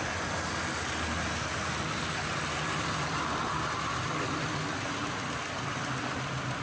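Electric model train, a diesel locomotive pulling passenger cars, rolling past on the track: a steady rush of wheels on the rails over the low hum of the locomotive's motor, a little louder as the locomotive goes by.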